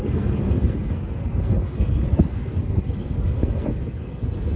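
Freight cars of a mixed train rolling past: a steady low rumble of steel wheels on the rails, with a few faint clicks from wheels crossing rail joints. Strong wind is buffeting the microphone.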